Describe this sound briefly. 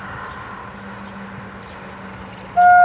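CFR class 60 diesel-electric locomotive.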